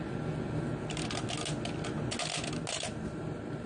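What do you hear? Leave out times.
Glass marbles clicking and rattling against each other and a metal tin as a cockatoo rummages through them with its beak.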